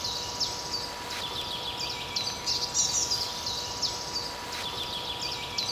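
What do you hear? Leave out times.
Woodland birdsong: several small songbirds singing and calling in short, repeated high phrases, over a faint steady hum.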